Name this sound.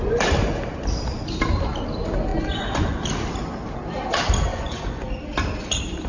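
badminton racket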